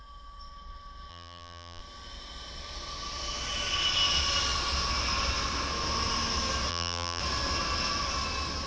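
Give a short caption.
BNSF diesel freight locomotives and a double-stack train passing close on a curve.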